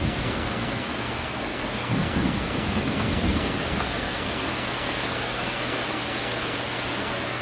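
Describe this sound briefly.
Rain hissing steadily.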